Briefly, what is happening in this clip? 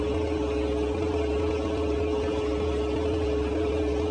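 Steady electrical hum, a constant mid-pitched tone over a low drone.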